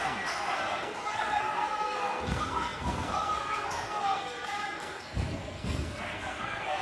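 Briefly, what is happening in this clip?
A basketball dribbled on a hardwood gym court, a handful of separate low thuds, under the constant chatter of a crowd of spectators.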